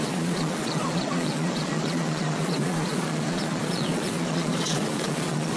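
Birds calling faintly: a rapid run of short high chirps, about three or four a second, with a few falling notes, over a steady background hiss. A short sharp sound stands out about four and a half seconds in.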